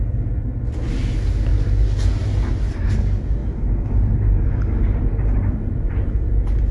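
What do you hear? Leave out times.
Passenger lift car travelling between floors: a steady low hum and rumble from the drive and the ride, with occasional light clicks and knocks from the car and shaft.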